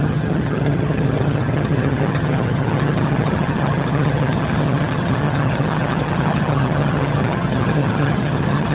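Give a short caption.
Ride-on miniature railway freight train rolling past close by on the adjacent track: a steady rumble of wheels and running gear on the rails.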